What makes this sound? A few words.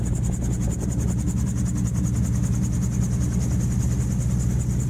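gyrocopter engine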